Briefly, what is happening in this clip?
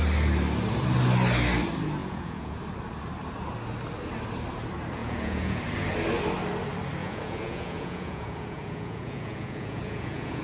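Road traffic on a busy city street: a steady hum of engines and tyres.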